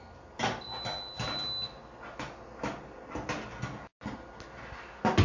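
Glass double doors of a Kalorik Maxx air fryer oven opening, and a metal wire rack of bread slices sliding into the oven, with scattered knocks and clicks of metal and glass and a louder knock near the end.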